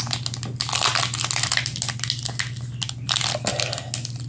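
Foil wrapper of a trading-card pack crinkling and crackling in the hands as it is pulled and torn open, in quick irregular crackles.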